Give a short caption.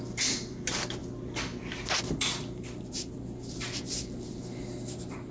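Cat fur brushing and rubbing against the phone's microphone as the cat pushes into it: irregular short rustles.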